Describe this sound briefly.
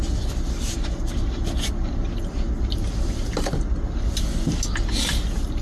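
Steady low rumble of an idling truck engine heard inside the cab, with a few faint clicks and rustles from handling a stainless steel food tin and a tissue.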